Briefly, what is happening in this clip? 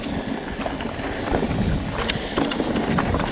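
Giant Reign SX 29 full-suspension mountain bike riding a dirt and rock trail: knobby tyres crunching over dirt and stones, the bike clattering and knocking over bumps, and wind rumbling on the microphone.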